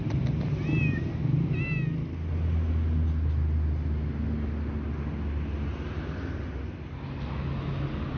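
A tabby street cat meowing twice, two short high calls that rise and fall, about a second apart. Under it is a steady low rumble of city traffic.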